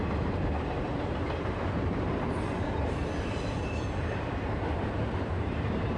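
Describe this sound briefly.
Norfolk Southern intermodal freight train's container well cars rolling past: a steady, loud rumble and clatter of steel wheels on rail.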